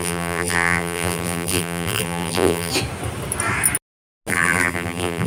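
A bird calling several times with short calls, over light clicks and rustles from hands picking oyster mushrooms out of a grow bag of dry leaves. The sound cuts out for half a second about four seconds in.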